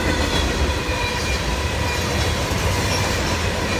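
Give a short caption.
Freight train cars (container gondolas, covered hoppers, tank cars and boxcars) rolling steadily past, their steel wheels running on the rails with a continuous rumble.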